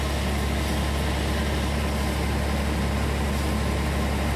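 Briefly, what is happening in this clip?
The sawmill's stationary engine running fast.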